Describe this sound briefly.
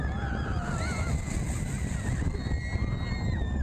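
Roller coaster riders screaming: several long, high, wavering screams overlap over heavy wind buffeting on the ride-mounted camera microphone.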